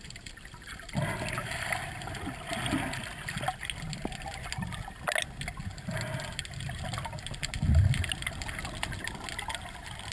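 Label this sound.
underwater water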